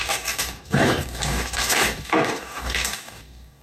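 Paper and plastic packaging from a gingerbread house kit crinkling and rustling in short, irregular bursts, mixed with breathy laughter; it dies down in the last second.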